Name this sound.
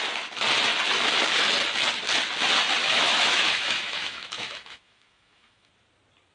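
plastic packaging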